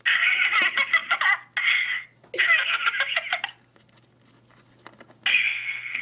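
Girls giggling in four high-pitched bursts of about a second each, with short quiet gaps between them.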